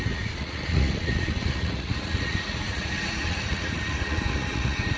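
Gusty severe-thunderstorm wind buffeting the microphone: a low, uneven rumble that surges and eases, with a faint steady high whine.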